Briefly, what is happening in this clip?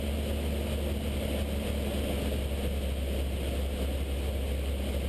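Cessna 152's four-cylinder Lycoming O-235 engine and propeller droning steadily in flight, heard inside the cabin.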